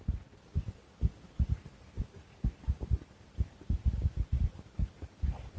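Pen writing on a notebook page, heard as faint, irregular low thuds and taps as the strokes press into the paper.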